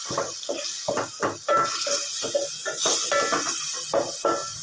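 A spoon stirring and scraping in a metal cooking pot, knocking against it over and over with short metallic rings, over the steady hiss of ginger-garlic paste frying in oil.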